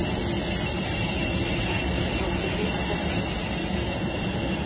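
Steady jet-turbine noise from aircraft on the ramp: an even roar with a constant high whine over it.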